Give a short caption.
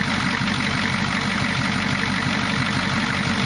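Non-turbo 6.9-litre International V8 diesel running at hot idle, a steady, even, rapid clatter.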